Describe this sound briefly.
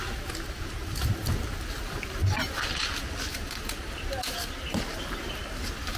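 Scattered clicks, knocks and short scrapes as green plantains are peeled by hand with a kitchen knife on a wooden cutting board: the knife is set down and picked up, a peeled plantain is laid on the board, and the knife slits the next peel.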